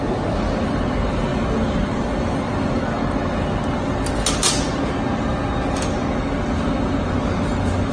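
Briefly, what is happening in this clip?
Small metal clicks and taps from handling a DDEC VI injector in its steel spring-removal fixture, over a steady workshop hum.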